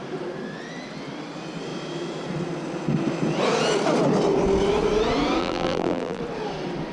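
Brushless electric motor of a 1/8-scale RC monster truck (Surpass Hobby 4076, 2200 kV) whining at full throttle on a 4S battery during a top-speed run: the whine rises in pitch, is loudest about three and a half seconds in as the truck passes close by, then drops in pitch and fades as it moves away.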